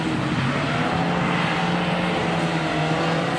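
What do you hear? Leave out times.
Rally car engines revving hard and falling back, rising and dropping in pitch with gear changes and throttle lifts, as several cars in turn drive a wet circuit section.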